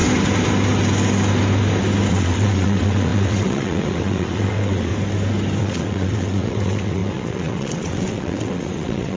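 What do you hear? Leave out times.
A GE CC 206 diesel-electric locomotive hauling an express train through a station without stopping. The diesel engine's steady drone builds as it nears.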